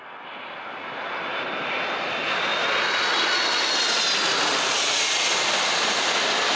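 Boeing 767-300 airliner's twin jet engines on final approach, growing steadily louder as it comes in low overhead: a broad rushing roar with a faint high whine that dips slightly in pitch as it nears.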